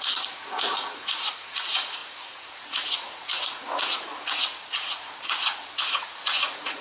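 Knife slicing a cucumber into rounds on a plastic cutting board: a run of crisp chops, often in pairs, about two a second.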